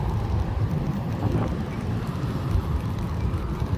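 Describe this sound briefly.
Street traffic and riding noise heard from a moving bicycle: a steady wash of road noise.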